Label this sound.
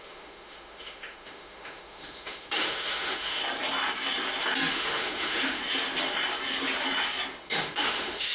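pot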